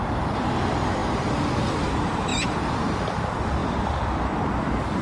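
Steady outdoor background rumble with no voices, and two short, high-pitched bird calls about three seconds apart.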